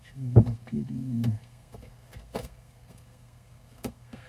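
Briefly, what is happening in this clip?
Scattered light plastic clicks and knocks of an APC RS1500 UPS's casing and battery-compartment door being handled and fitted back on.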